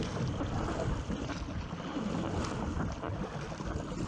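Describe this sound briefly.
Wind buffeting the microphone over the rush and splash of sea water around a surfski under way.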